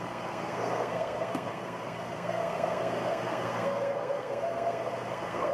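Cold saw cut-off machine running, its circular saw blade cutting steel tube clamped in the vise: a steady mechanical hum with a wavering whine that grows louder, and one brief click about a second in.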